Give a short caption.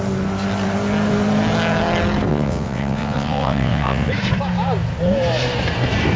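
Rally car engine revving hard and changing gear as it drives a gravel stage, its pitch climbing, dropping and stepping over and over through the corners, with gravel spray under the tyres.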